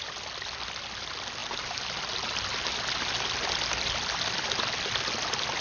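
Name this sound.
waterfall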